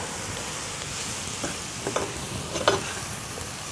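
Sliced mushrooms frying faintly in butter in a pan, stirred with a wooden spoon that clicks and scrapes against the pan a few times.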